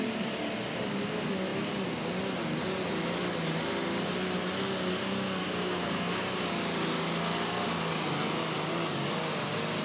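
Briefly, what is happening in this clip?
Light Limited turbo pulling tractor's 466 cubic inch turbocharged engine at full power pulling a sled.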